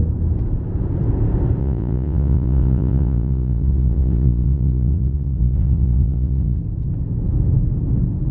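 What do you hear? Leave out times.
Engine and road noise heard inside a moving SUV's cabin, a steady low rumble. In the later part, on a dirt road, scattered clicks and knocks come through over the rumble.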